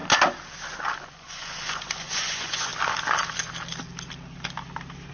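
Dodge Ram pickup's engine running with a steady low hum from about one and a half seconds in, under sharp knocks near the start and small clicks and rustling of footsteps in grass.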